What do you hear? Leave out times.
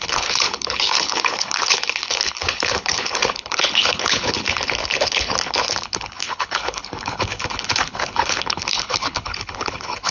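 Pressed eyeshadow scraped and crumbled out of a plastic toy palette's pans with a pointed tool: dense, crisp scratching and crackling.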